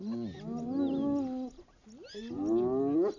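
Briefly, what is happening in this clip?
Spotted hyenas calling: a string of long, drawn-out lowing and whining calls.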